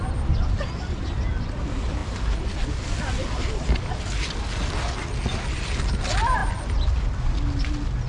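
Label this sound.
wind noise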